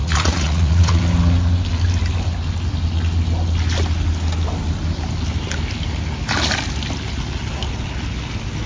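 Swimming-pool water trickling and lapping around a Great Dane standing in it, with three brief splashes, about half a second in, near the middle and a little later. A steady low hum runs underneath and weakens about two-thirds of the way through.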